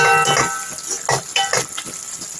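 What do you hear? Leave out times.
Wooden spatula stirring chicken liver adobo in a nonstick pan, knocking against the pan a few times.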